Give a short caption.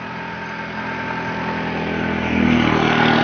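Birds calling.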